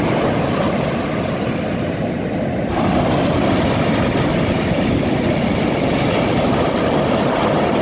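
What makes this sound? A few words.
surf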